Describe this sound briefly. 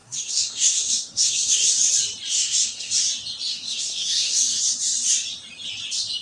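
Small birds chirping and twittering rapidly and continuously.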